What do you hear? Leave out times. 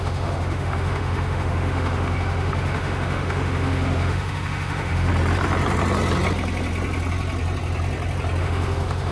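Komatsu D20P small bulldozer's diesel engine running steadily under work.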